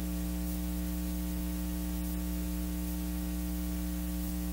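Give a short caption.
Steady electrical hum with a faint hiss underneath, unchanging throughout; no other sound.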